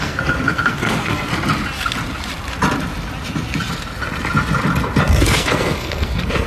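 Ears of dried corn clattering and knocking against each other as they are raked and spread across a tarp, over a steady low rumble.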